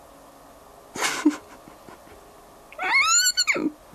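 A short breathy burst, then near the end one high-pitched cry that rises and then falls in pitch, under a second long.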